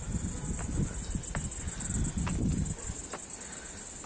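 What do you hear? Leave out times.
Insects droning steadily at a high pitch.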